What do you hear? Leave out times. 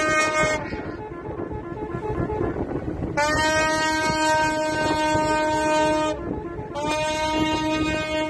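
Tugboat horn sounding six long blasts of one steady pitch.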